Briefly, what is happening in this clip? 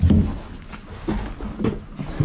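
Footsteps at a walking pace on a hard floor, with knocks and rattles from carried gear and indistinct voices.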